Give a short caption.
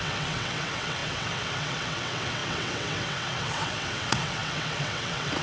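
Computer mouse clicking.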